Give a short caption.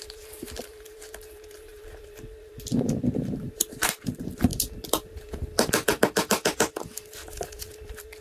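Hand reupholstery work on a motorcycle seat: scattered sharp clicks and knocks from tools and handling.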